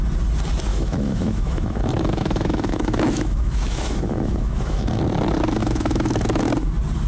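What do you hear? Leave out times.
Hand fart noises.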